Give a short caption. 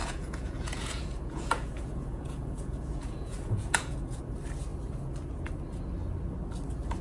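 Fabric and a clear plastic ruler being handled on a sewing table: soft rustling and shuffling.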